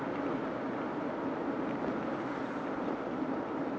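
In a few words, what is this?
car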